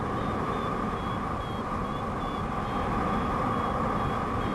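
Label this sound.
variometer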